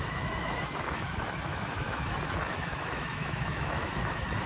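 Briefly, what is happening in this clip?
Motorcycle riding along at low speed: a steady engine-and-road rumble with a faint steady whine.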